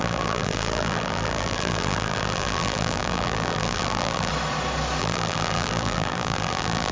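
A steady low engine drone under the murmur of a large outdoor crowd.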